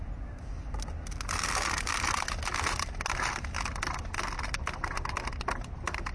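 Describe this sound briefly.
Mooring rope creaking under load.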